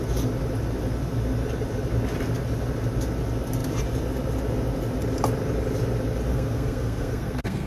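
A steady low mechanical hum, with a few faint metal clicks as stainless mesh watch-part cleaning baskets are handled, stacked and set into their holder.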